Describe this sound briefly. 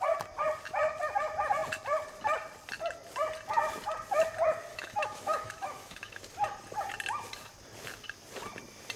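Beagle hounds baying on a rabbit's scent line in a field trial.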